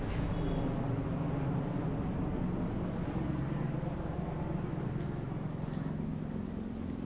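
Street traffic noise with a motor vehicle engine running steadily close by, over a continuous road-noise rush.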